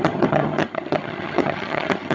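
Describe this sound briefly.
Fireworks display.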